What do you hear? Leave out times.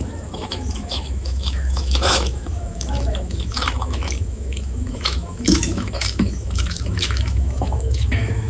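A person chewing a mouthful of instant noodles, with soft wet mouth clicks and smacks.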